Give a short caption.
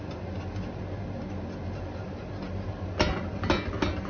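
Cookware clinks and taps: a slotted spatula knocking and scraping against a frying pan as a flipped tortilla cooks.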